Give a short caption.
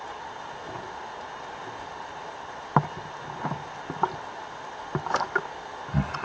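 Water sounds on a freediving dive.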